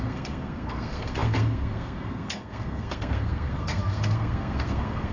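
Iron hooks clinking and scraping against a clay tandoor as naan is lifted out, with scattered light clicks and one sharp knock about two and a half seconds in, over a steady background din.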